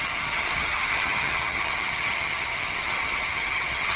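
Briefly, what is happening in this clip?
Whitewater rapids rushing steadily around a kayak, heard close up from the boat.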